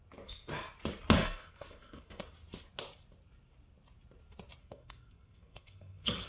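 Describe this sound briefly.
Boxing gloves landing punches on a hanging punching bag in irregular bursts of combinations.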